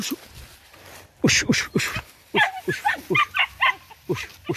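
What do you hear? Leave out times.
Vietnamese native hunting dog barking.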